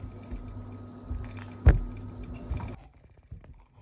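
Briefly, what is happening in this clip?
Kitchen preparation sounds: scattered knocks and clatter of utensils and containers.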